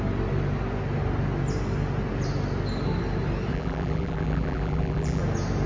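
Steady low mechanical hum that does not change, with a few brief, faint high chirps sweeping downward.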